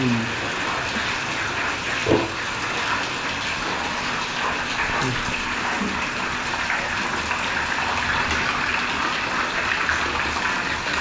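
Heavy rain falling steadily, a dense even hiss, with one sharp knock about two seconds in.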